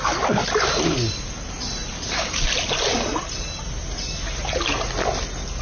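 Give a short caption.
Steady high-pitched chirring of insects.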